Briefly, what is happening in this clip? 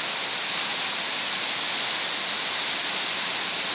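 Heavy rain falling on a concrete yard and paved road, a loud, steady hiss.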